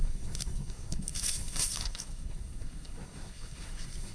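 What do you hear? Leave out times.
Open-water ambience around a bass boat.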